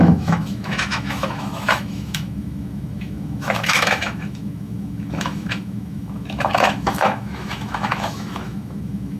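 Plastic toy guns and swords being handled and lifted out of a cardboard box: faint scattered clacks and rustles, a little louder about four seconds in and again around seven seconds in.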